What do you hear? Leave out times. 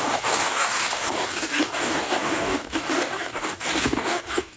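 Tissue paper crinkling and rustling as it is handled and stuffed into a cup, irregular throughout.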